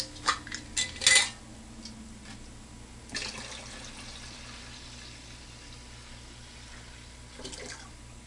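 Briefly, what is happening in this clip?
Glass jars clinking and knocking as they are handled.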